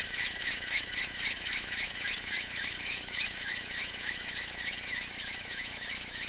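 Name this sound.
fishing reel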